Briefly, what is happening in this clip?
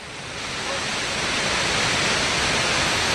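Steady rush of the Ulaan Tsutgalan (Red Waterfall), a waterfall about 24 m high on the upper Orkhon River, pouring into its pool.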